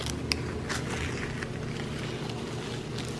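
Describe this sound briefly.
A small plastic zip-lock bag of round diamond-painting drills being handled and opened: crinkling with many light clicks.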